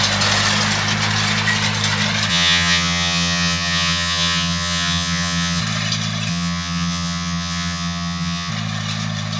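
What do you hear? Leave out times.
Tractor engine running steadily at a constant working speed, pulling a mounted seed drill through tilled soil.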